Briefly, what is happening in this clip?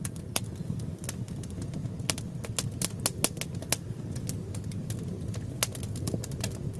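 Campfire of split firewood crackling.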